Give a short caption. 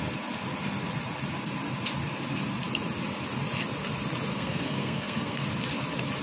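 Chopped onion and garlic sizzling in oil in a frying pan, a steady hiss.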